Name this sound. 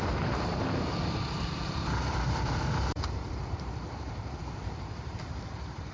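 motorcycle engine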